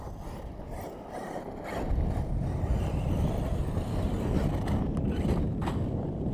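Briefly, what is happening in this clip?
Wind rumbling on the microphone, with irregular crunches and scrapes on gravel as a radio-controlled truck is driven over a dirt pile.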